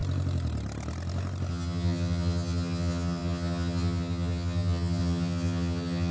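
Old Case tractor's engine running steadily; its speed dips briefly about half a second in, then picks back up.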